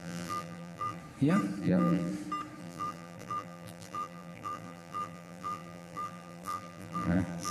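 Short, even computer beeps from the Paparazzi UAV ground control station, repeating a little over twice a second. The beeping means the station is waiting for the aircraft to acknowledge a waypoint move sent over the radio link.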